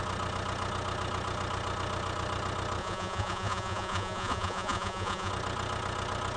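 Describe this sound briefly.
Tractor engine idling steadily with an even, regular chug and no change in speed.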